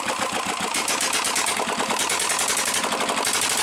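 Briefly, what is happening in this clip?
Old single-cylinder diesel engine, spun by an electric motor through a flat belt, catching and running on its own with a rapid, even knocking beat.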